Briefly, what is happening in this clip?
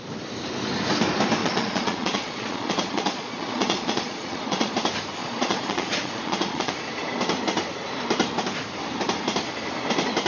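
Loaded container flatcars of a freight train rolling past at speed: a steady, loud clickety-clack of wheels running over the rail joints with a regular, rapid beat.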